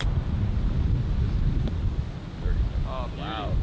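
A golf club striking the ball on a short chip shot, a single sharp click just after the start, over low wind rumble on the microphone.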